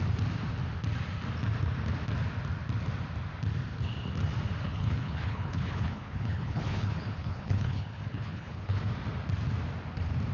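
Several basketballs bouncing irregularly on a hardwood gym floor as players dribble and shoot.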